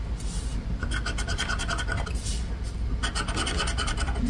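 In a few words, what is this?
scratch card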